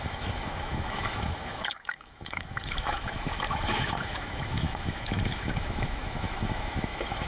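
Water sloshing and splashing against a waterproof camera held at the surface while swimming: an irregular wash of small splashes. About one and a half seconds in comes a sharp knock, then the sound drops out for half a second before the splashing resumes.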